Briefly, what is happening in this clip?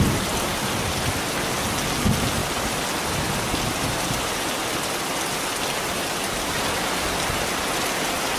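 Steady rain with thunder rumbling.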